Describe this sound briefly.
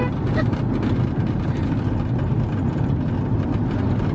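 Steady road and engine rumble inside a moving car's cabin, with voices rising over it now and then and a few short beeps.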